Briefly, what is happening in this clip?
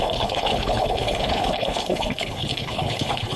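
Underwater ambience picked up by a diving camera.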